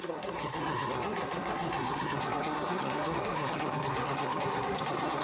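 Singer Professional 9100 sewing machine sewing a straight-stitch test seam under foot-pedal control. It picks up speed over about the first second, then runs steadily with rapid, even needle strokes.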